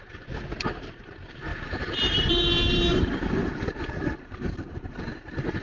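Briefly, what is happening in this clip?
Road and engine noise heard from inside a car in slow traffic.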